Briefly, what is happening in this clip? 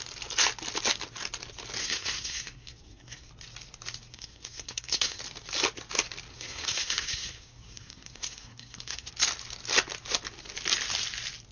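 Foil trading-card pack wrappers being torn open and crumpled by hand, in repeated crinkling bursts with short pauses between.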